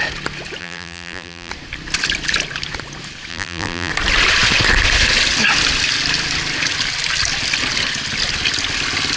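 Creek water splashing and trickling around the bike and the rider, with louder splashing from about four seconds in. Just before the end a motorcycle engine comes in running.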